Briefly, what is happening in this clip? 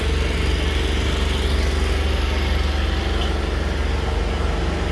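An engine running steadily: a constant low rumble with a steady hum above it.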